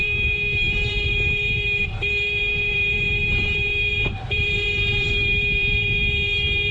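A vehicle horn held in long steady blasts, broken briefly twice, about two and four seconds in. Under it is low wind rush from riding through traffic.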